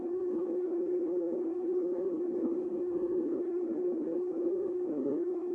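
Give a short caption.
Steady mechanical hum with several held tones, unchanging throughout: the running sound of an 8mm film projector during transfer of a silent home movie.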